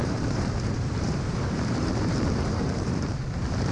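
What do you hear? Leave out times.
Loud, steady rush of wind buffeting a helmet-mounted camera's microphone during a wingsuit flight at full flying speed.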